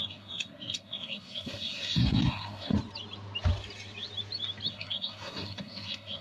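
Many young chicks peeping quickly and continuously. Between about one and a half and three and a half seconds in come a few loud knocks and rustles as the incubator's wooden trays are handled, over a low steady hum.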